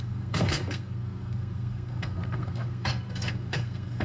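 A black plastic part knocking and clattering against a diamond-plate aluminium box as it is pushed into place: a cluster of knocks just under a second in, then a few single knocks near the end. A steady low hum runs underneath.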